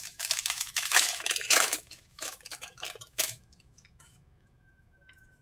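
A trading-card pack's wrapper being torn open and crinkled: a run of rustling crackles lasting about four seconds, loudest in the middle, then stopping.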